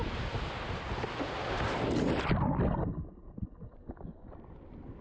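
Whitewater rapids rushing loudly as a wave breaks over a canoe's bow. About two and a half seconds in, the sound turns suddenly dull and muffled as the canoe capsizes and the camera goes into the water, with muffled sloshing and splashing.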